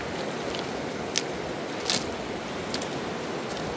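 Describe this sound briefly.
Steady rushing of a river flowing past a pebble bank, with a few sharp clicks of stones being handled on the gravel.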